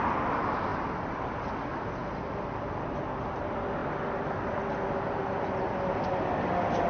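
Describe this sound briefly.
City street traffic.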